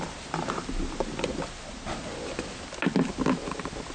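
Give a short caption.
Handling noise from a radio-control transmitter's hard plastic case being turned over and its battery compartment handled: irregular clicks, knocks and rubbing, with a few sharper knocks along the way.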